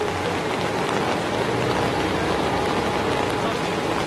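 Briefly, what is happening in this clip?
Steady rain falling on a flooded street, an even hiss with fine raindrop ticks.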